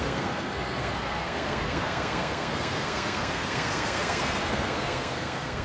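Surf breaking and washing up the shore, a steady rush of noise, mixed with wind rumbling on the microphone.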